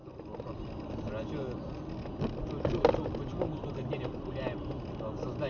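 Car cabin sound while driving: steady road and engine noise with indistinct voices, and one sharp knock about two and a half seconds in.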